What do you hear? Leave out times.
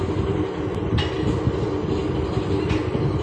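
Metal lathe running steadily, spinning an aluminium multi-groove V-belt pulley in its four-jaw chuck.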